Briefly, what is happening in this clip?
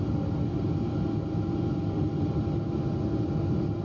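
Boeing 777-200's GE90 turbofan engines running at climb power, heard inside the cabin beside the wing: a loud, steady rumble with a steady hum through it.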